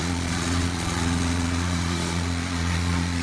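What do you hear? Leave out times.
Ski-Doo snowmobile's 500cc Rotax two-stroke twin engine running and being revved up and down with the throttle, in good working order.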